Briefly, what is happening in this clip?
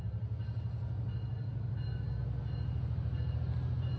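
Metra commuter train passing through.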